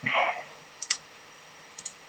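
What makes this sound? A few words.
clicks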